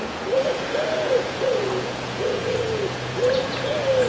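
A dog whining: a steady string of short whines, nearly two a second, each rising and falling in pitch.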